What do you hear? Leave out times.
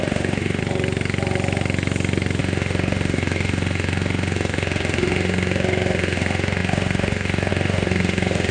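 Engine of a Vigorun VTC550-90 remote-control tracked lawn mower running steadily under load as it cuts through long, rough grass.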